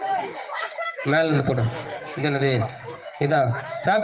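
A man's voice over a microphone and loudspeaker, calling out in three loud, drawn-out phrases starting about a second in, with crowd chatter underneath.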